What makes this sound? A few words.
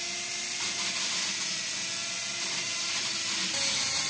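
rotary tool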